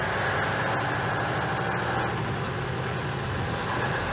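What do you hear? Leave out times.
Skoda 706RT six-cylinder diesel engine of a 1977 Jelcz 272MEX bus running steadily as the bus drives, heard from inside the cabin.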